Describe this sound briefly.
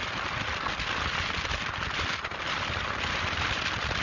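Steady wind rush buffeting the microphone of a motorcycle at motorway speed, with a crackling texture, over a low rumble of engine and tyres on the road.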